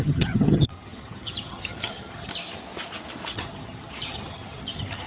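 A low, rough muttering voice that cuts off abruptly about half a second in, then a quiet outdoor background with faint, scattered bird chirps.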